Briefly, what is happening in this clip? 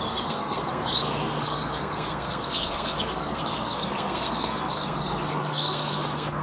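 Several small wild birds chirping and singing, with short, frequent high calls and trills over a steady outdoor hiss.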